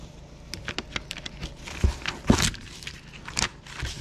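Heat-transfer vinyl lettering being peeled and weeded by hand: the plastic film and its clear carrier sheet crackling and crinkling in quick irregular snaps, the sharpest about two and a half seconds in.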